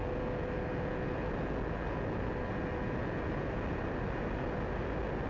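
Sport motorcycle at very high speed, heard from the rider's camera: loud, even wind rush with the engine holding one steady note.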